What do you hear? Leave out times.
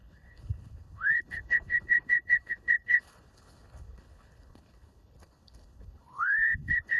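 A shepherd whistling to call in the ewes.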